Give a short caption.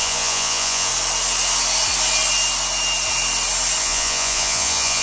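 Handheld electric circular saw running steadily as it cuts into a 2x3 board.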